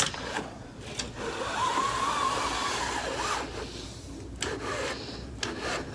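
Window blinds being closed: a few clicks, then a rasping rub of slats and cord for about two seconds with a faint squeak, and another short rub near the end.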